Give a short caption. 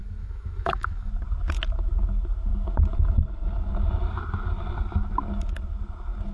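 Water rumbling and gurgling around a submerged GoPro in its waterproof housing, with scattered knocks against the case.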